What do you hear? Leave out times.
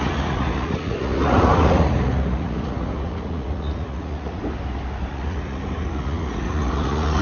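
Road traffic.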